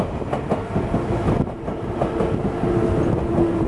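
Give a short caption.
Electric commuter trains on the Odakyu Line: wheels clacking rapidly over rail joints and points.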